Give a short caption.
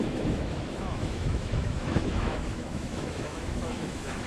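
Wind rushing over an action camera's microphone while riding fast down a snow slope, with the continuous scrape and hiss of edges carving across packed snow.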